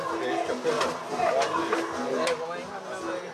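Indistinct talking close by, with a few short knocks.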